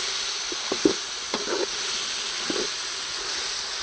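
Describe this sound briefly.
Halved shallots frying in hot oil in a pan with a steady sizzle.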